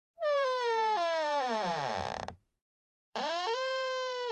French Plastic Window Creaks (x5 Long // x5 Short).
Gear: AKG C411